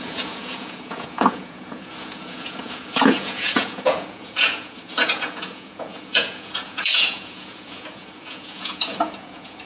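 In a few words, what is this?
hitch pins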